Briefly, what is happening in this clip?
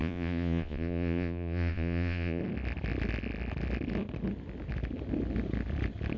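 Skis scraping and hissing over packed, chopped snow at speed, mixed with wind rushing over the GoPro Hero 3's microphone.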